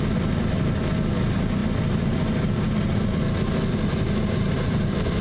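Boat motor running steadily at speed, turning the propeller shaft, with water rushing past the hull. It is running smoothly with little vibration now that the motor has been realigned with the shaft.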